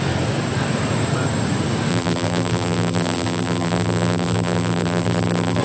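Steady low rumble of outdoor background noise, with no clear separate events.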